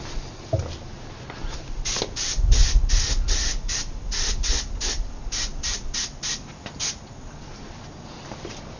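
Airbrush spraying in a quick series of short hisses as the trigger is pressed and released, about fifteen brief bursts over some five seconds starting about one and a half seconds in.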